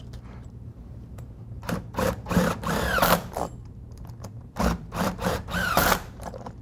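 Makita 18-volt cordless impact driver running a nut down on a bolt of a conveyor-belt fastener end plate, tightening the plate onto the belt. It runs in two short spurts, one about two seconds in and one about five seconds in, its motor pitch rising and falling within each.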